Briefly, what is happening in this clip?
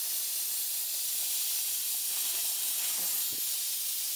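15 scale live steam locomotive hissing steadily, with steam blowing from its cylinder cocks.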